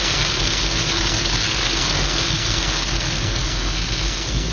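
Car cabin noise while driving in rain: a steady low rumble of engine and tyres on a wet road, with an even hiss of rain over it.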